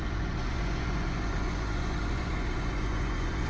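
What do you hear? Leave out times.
Massey Ferguson 254S tractor's diesel engine running steadily at a constant speed.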